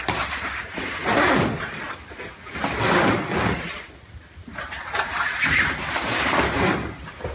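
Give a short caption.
A zip being pulled along a canvas annex wall in a string of short, uneven pulls, joining the wall to a camper trailer's bag awning, with canvas rustling.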